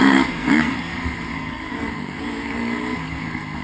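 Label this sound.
dirt bike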